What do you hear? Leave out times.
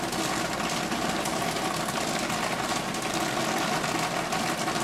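Theater concession popcorn machine running.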